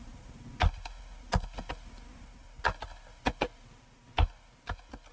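Computer keyboard typed on slowly: about seven faint, separate keystrokes spread over five seconds, two of them in a quick pair.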